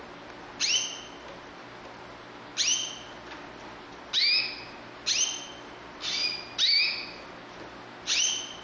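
Young white canary giving short, sharp upswept call notes, about eight in all, spaced roughly a second apart, over a faint steady hum.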